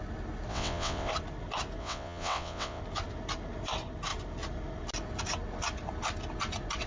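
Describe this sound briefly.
Chef's knife mincing green onion on a cutting board.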